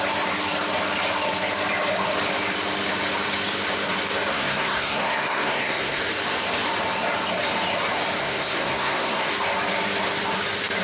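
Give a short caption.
Reef aquarium's water circulation running: a steady splashing and trickling of water, with a steady low hum beneath it.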